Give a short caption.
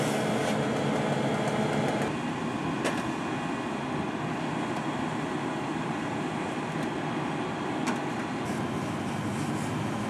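Fire engine siren wailing and yelping, its pitch sweeping up and down.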